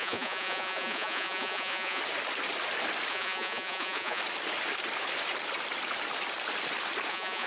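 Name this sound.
koi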